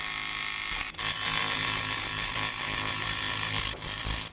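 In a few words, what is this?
TIG welder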